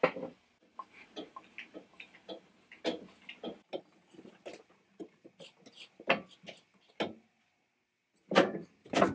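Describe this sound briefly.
Irregular metallic clicks, clanks and knocks of tools and mill parts being handled while a log is set up and clamped on a bandsaw sawmill.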